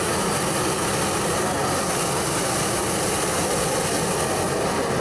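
Hot-air balloon's propane burner firing in one long, steady blast of flame into the envelope, shutting off at the very end.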